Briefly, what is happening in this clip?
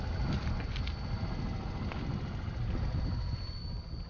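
Wind buffeting the microphone: a loud, rough low rumble.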